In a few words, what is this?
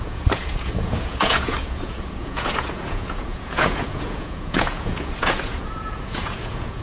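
footsteps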